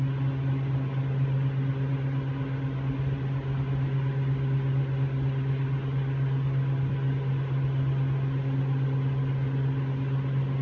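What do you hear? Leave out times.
Steady low mechanical hum heard inside an aerial ropeway cabin.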